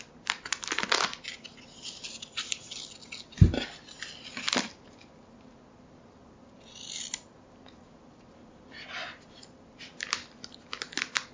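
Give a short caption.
Clear plastic cookie bag crinkling and rustling as it is handled, filled and folded shut.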